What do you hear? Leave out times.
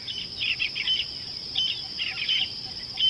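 A steady high-pitched insect drone over the bush.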